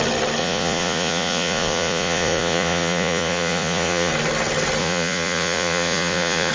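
JET mini wood lathe running steadily at low speed, about 1,000 RPM, while a scraper cuts the corners off a square basswood blank: the motor's hum under the rasping of the tool on the spinning wood, the roughing stage of turning it round.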